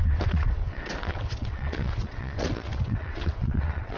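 Footsteps on a loose, rocky gravel trail: irregular crunching steps, louder in the first second and softer after.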